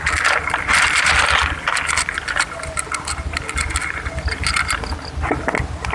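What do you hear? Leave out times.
Dry cat kibble rattling in a plastic container and pattering into an aluminium foil tray.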